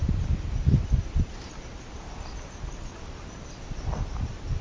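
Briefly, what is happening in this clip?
Steady high-pitched insect chirring with low, irregular rumbling beneath it.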